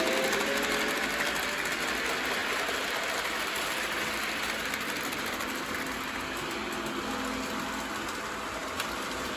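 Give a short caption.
Lionel O-gauge toy trains running on three-rail track.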